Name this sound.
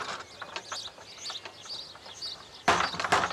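door knock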